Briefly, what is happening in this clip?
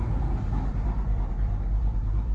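Dodge Dakota engine idling steadily with its large electric radiator cooling fan running, a constant low hum under a rush of moving air.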